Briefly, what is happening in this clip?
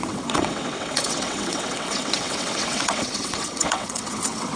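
Scattered small snaps and crackles of bare twigs being broken and bitten by a foraging Japanese macaque.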